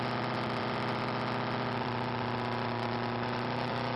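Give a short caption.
Honda 250 motorcycle engine idling steadily.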